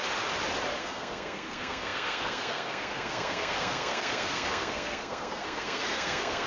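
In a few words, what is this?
ocean waves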